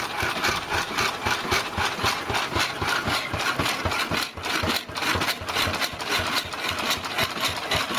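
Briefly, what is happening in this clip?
1929 Lister A single-cylinder stationary engine running on TVO with a steady, rapid beat, working hard under load as it belt-drives a power hacksaw, with the saw's reciprocating strokes cutting brass plate mixed in.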